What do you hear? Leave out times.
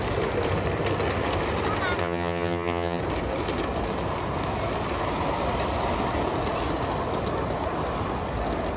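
LGB G-scale model steam train with coaches running past over the track, a steady rolling sound, under indistinct background chatter of people.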